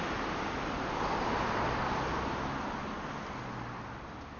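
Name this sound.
road traffic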